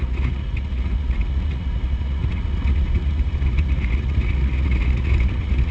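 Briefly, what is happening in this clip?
Motorcycle engine running steadily at road speed, mixed with wind rushing over the microphone.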